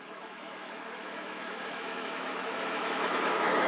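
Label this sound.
motor vehicle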